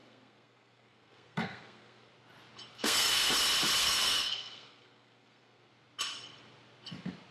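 Loaded barbell knocking and clanging against the gym floor during a power clean: a sharp knock about one and a half seconds in, then a loud crash with ringing metal lasting over a second that overloads the microphone, then another knock and a couple of light taps near the end.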